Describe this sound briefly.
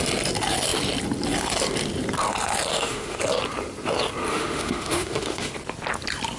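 Close-miked crunching and chewing of crisp food, a dense run of crackly bites.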